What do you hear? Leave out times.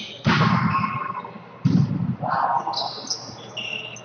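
Volleyball rally.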